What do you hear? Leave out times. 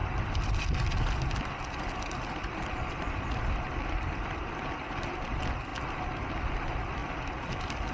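Road noise of motor traffic heard from a bicycle.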